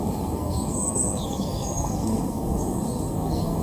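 Steady low outdoor background noise, with a few faint, high, thin bird chirps about a second in and again around two seconds.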